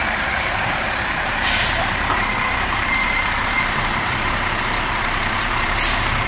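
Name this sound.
garbage truck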